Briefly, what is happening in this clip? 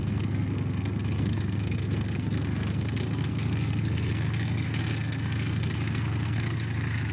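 M4 Sherman tank driving across a field.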